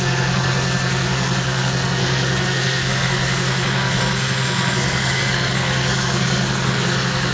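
Rolls-Royce Tyne turboprop engines of a Vickers Vanguard (Merchantman) airliner running on the ground: a loud, steady low drone with a thin high whine that rises slowly in pitch.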